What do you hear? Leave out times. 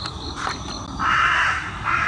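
Night insects trill steadily in a pulsing, high chorus.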